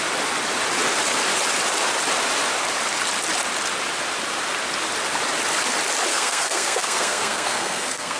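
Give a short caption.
Small sea waves gently lapping on a sandy beach and washing over low rocks.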